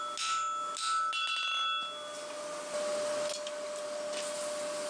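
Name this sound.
hammer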